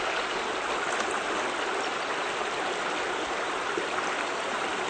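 A small creek flowing over rocks, a steady, even rush of running water.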